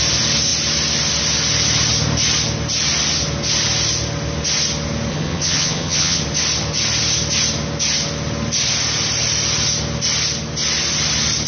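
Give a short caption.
Gravity-feed paint spray gun hissing as it lays down a top coat, cutting in and out as the trigger is squeezed and released on each pass.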